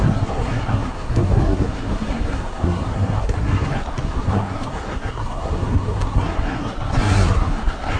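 KTM Adventure motorcycle's single-cylinder engine running steadily under way, with wind on the microphone.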